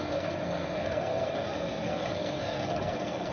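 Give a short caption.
Bench drill press running, its bit cutting into a stainless-steel motorcycle silencer canister to make holes for rivets.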